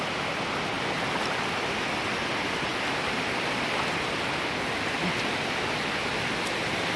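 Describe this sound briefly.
Muddy floodwater rushing steadily over and along a concrete dam spillway.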